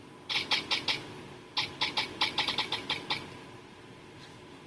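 Light, quick clicks or taps in two runs: about four, then after a short pause about ten more, roughly four a second.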